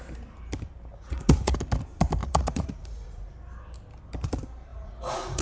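Typing on a computer keyboard: irregular runs of key clicks, densest between about one and two and a half seconds in, with a short breath near the end.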